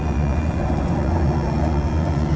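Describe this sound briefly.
Cabin noise inside a Pilatus PC-24 rolling on the runway.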